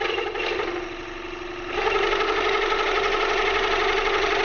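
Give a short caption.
Half-inch carbide straight-flute drill cutting through a hard spot in a cast iron casting on a milling machine, chattering with a loud, steady pitched ring.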